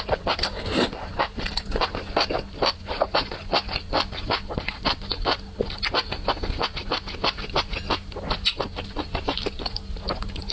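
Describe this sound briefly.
Close-miked eating: slurping enoki mushroom strands in spicy broth and wet chewing, a dense run of small mouth clicks and smacks.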